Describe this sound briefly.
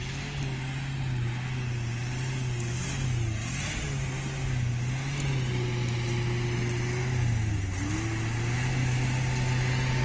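Engine of a log-laden six-wheel-drive truck labouring through deep mud, its pitch repeatedly sagging and picking up again under load.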